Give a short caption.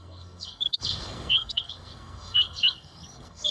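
Rain quail calling: short, sharp, high-pitched notes in quick clusters, repeated over and over.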